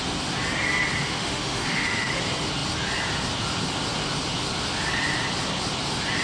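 An animal calling over and over, short calls about once a second and alternating slightly in pitch, over a steady background hiss.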